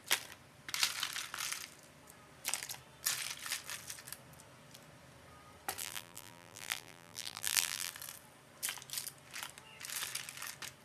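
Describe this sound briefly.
Metal ladle stirring a chicken-feet salad with ice cubes in a plastic bowl.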